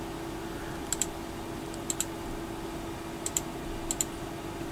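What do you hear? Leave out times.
Computer mouse clicking: about six faint, separate clicks, each a quick press-and-release pair, over a low steady hum.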